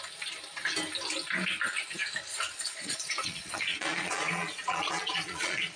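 Gathiya (gram-flour dough strips) deep-frying in hot oil in a steel kadai, a steady sizzling crackle, with short metallic clicks from a perforated skimmer working the pan.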